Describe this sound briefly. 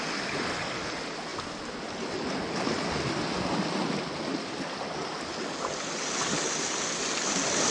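Sea waves washing against a rocky shore, with wind buffeting the microphone.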